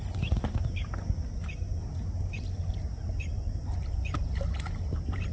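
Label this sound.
birds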